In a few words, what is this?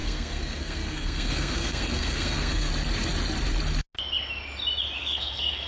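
waterfall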